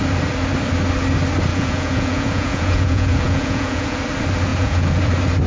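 Steady low mechanical hum and rumble of an old passenger lift with a collapsible scissor gate, heard from inside the car as it runs.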